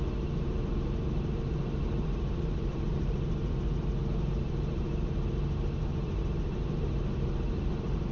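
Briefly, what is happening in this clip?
Helicopter in flight: the engine and rotors give a steady, unchanging drone with several held low tones.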